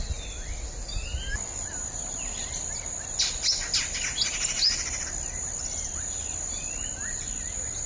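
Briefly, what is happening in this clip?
Many small birds chirping and calling in a morning chorus.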